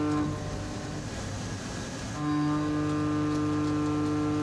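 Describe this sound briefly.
Kennametal 7792 high-feed shell mill plunge-milling steel on a Doosan NHM 6300 horizontal mill.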